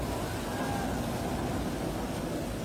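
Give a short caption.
Tunnel boring machine's cutterhead grinding through the last of the rock face as it breaks through into the shaft, a loud, steady rumble with no pauses, mixed with the hiss of water being sprayed onto the cutterhead.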